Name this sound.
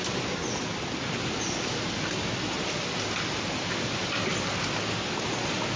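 ambience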